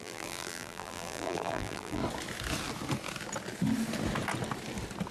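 A man breathing hard and letting out a short grunt while climbing down a metal ladder with heavy gear, with a couple of sharp knocks on the rungs.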